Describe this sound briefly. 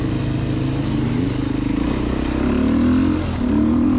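Dirt bike engine running while being ridden, its pitch rising and falling with the throttle.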